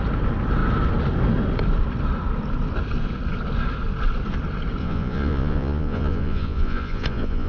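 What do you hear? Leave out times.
Wind buffeting and water rushing against a camera riding low on a stand-up paddleboard at sea.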